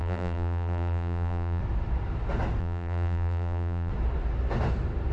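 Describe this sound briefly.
Sanyo Electric Railway 6000-series electric train running along the track, heard from inside the driver's cab: a steady rumble of wheels on rail.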